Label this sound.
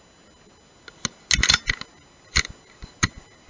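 air rifle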